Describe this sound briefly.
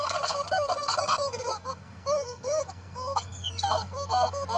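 Yellow rubber chicken toy squawking as a horse bites and chews it.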